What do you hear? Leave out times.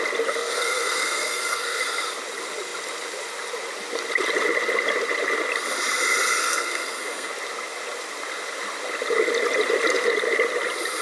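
Scuba diver breathing through a regulator underwater.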